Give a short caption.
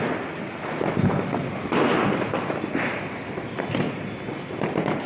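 Firecrackers and fireworks going off all over a city: sharp bangs at irregular intervals, some loud and some fainter, over a steady din of more distant ones.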